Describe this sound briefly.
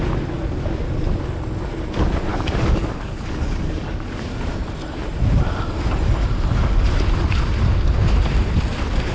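Wind buffeting a bicycle-mounted camera's microphone during a fast ride, over the rumble and crunch of a fixed-gear bike's Panaracer GravelKing SK tyres on a wet dirt and gravel road, with scattered clicks from small stones.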